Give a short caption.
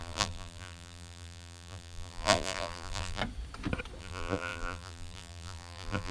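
Key ring jangling in the ignition with scattered light clicks as the key is handled and turned to bring up power to the new head unit.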